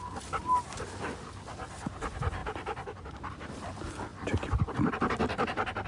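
Seven-month-old Doberman panting fast and evenly, close up.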